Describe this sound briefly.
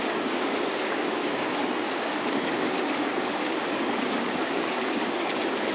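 Steady rushing noise like running water, with almost no bass, and a high tone that pulses rapidly on top of it. This is a produced 'resonant' healing sound track, not a live recording.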